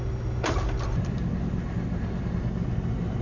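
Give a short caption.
Steady low drone of a John Deere combine's engine heard from inside the cab.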